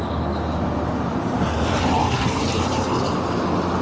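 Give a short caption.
A vehicle passing through floodwater running across a lane.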